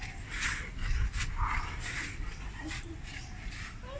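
Golden retriever panting faintly, a few soft breaths.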